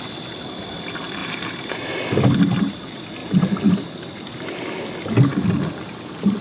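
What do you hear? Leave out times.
Gray water draining from an RV gray tank through its open dump valve into a corrugated sewer hose: a steady rushing flow with a few short, louder low gurgles.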